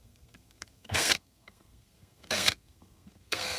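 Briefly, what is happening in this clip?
Makita 9.6 V cordless drill driving a screw through an aluminium footrest pedal plate into the car's plastic floor. It starts slowly so the screw can bite: two short pulses of the trigger.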